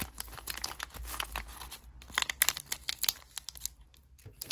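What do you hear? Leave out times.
Plastic blind-bag packet crinkling and tearing under the hands, in irregular crackles with dull handling bumps.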